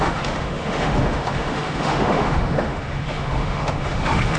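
Shallow seawater splashing and sloshing as people wade and handle a floated fishing net in it, with wind rumbling on the microphone.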